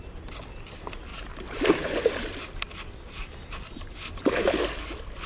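A hooked carp splashing and swirling at the water's surface as it fights the line, twice: about one and a half seconds in and again about four seconds in.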